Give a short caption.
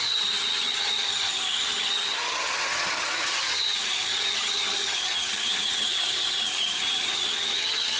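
Hand saw cutting across a wooden board in quick, even strokes.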